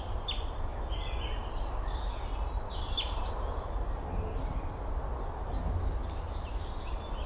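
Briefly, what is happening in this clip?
Steady low rumble and hiss of open outdoor ambience, with many short, faint high chirps scattered throughout.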